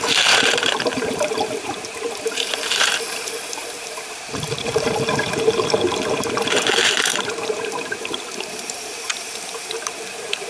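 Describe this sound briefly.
Scuba diving sounds heard through an underwater camera housing.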